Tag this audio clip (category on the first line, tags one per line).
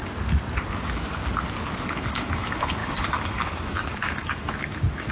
Sound effects > Vehicles
idle-speed
studded-tyres
asphalt
car
winter